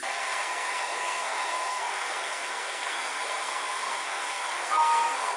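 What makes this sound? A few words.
shower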